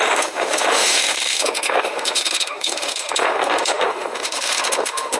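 Light irregular clicks and scraping of a hand tool on the metal hose fitting of a Wood-Mizer sawmill's Lube-Mizer tank, with one sharp click about two and a half seconds in.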